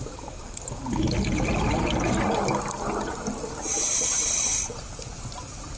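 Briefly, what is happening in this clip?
Underwater scuba breathing.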